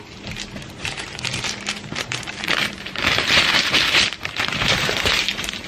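Plastic zip bag full of ice cubes crinkling as it is handled and shaken, with irregular rustling that is loudest in the middle.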